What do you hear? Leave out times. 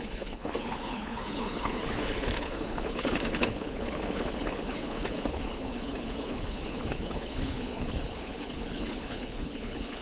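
E-mountain bike being ridden.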